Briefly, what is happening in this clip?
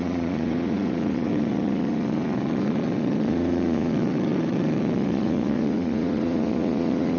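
Enclosed lifeboat's diesel engine running steadily, heard from inside the cabin.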